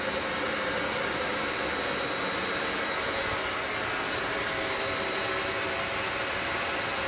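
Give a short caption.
Cooling fans of EG4 6000XP inverters running flat out under overload: a loud, steady rush of air with a steady whine.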